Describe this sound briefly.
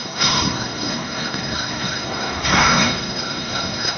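A metal spoon clinking and knocking against a ceramic bowl while sauce is mixed, in scattered sharp clinks, a few with a brief ringing.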